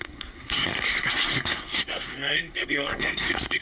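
A man's voice talking close to the microphone, with a loud, brief burst of noise about a second in.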